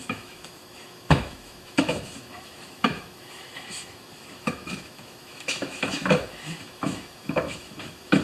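Steel tire-changing bar clanking and knocking against the wheel rim and changer post as the bead of a small lawn-tractor tire is levered off by hand. A dozen or so irregular metallic knocks and clinks, the sharpest about a second in.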